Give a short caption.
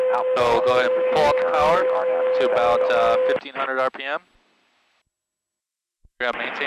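Aviation radio traffic heard through the aircraft's audio feed, thin-sounding and clipped at the top.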